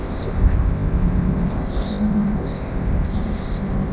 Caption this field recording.
swallows, from the walls of the ancient town. Beautiful and picturesque walk